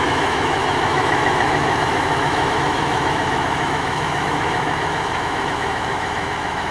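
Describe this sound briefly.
Nissan Diesel concrete mixer truck's diesel engine running steadily, slowly fading over the stretch.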